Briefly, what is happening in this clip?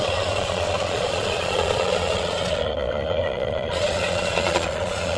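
Huina remote-control toy excavator's electric motors and gearboxes running steadily as it works its arm and tracks.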